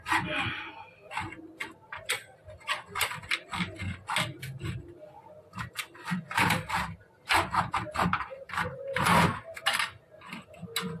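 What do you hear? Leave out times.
Irregular clicking, tapping and rattling of a thin metal wire poked and worked into the gap of an aluminium sliding window frame, trying to release the stuck window.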